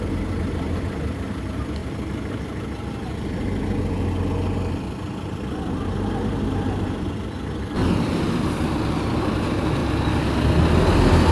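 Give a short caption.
Vehicle engines idling with a steady low rumble in a stopped queue.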